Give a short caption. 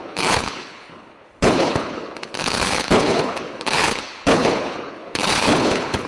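A 49-shot, 1-inch-calibre consumer firework cake firing its shots in quick succession.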